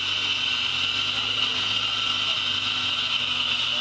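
Suzuki Samurai 4x4's engine running at low, steady revs as it crawls down a steep dirt bank, with a steady high-pitched tone above it.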